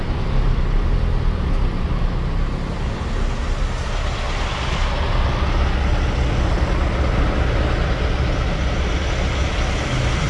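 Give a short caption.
Hino 500 truck's diesel engine running while driving, heard from inside the cab as a steady low drone.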